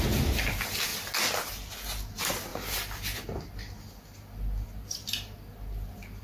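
Hands handling a small folding pocketknife, rustling with small clicks, and one sharp click about a second in.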